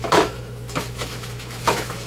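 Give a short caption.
Trading cards and their packaging being handled, giving scattered light clicks and rustles with a few sharper snaps, over a low steady hum.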